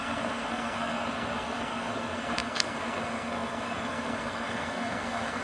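Freight train of tank cars rolling past on the rails, a steady rolling noise with a low hum. About two and a half seconds in come two short, high squeaks close together.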